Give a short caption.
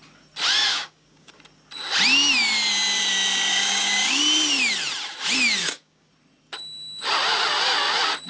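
Power drill working the plastic cutting-board mounting block, run in about eight separate trigger pulls: each time the motor whines up to speed and winds back down.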